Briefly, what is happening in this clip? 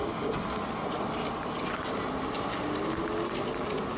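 Trolleybus driving through a turn and pulling away: steady road and tyre noise.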